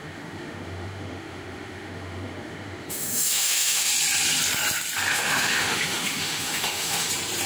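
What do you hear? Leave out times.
Small puti fish going into hot oil in a kadai.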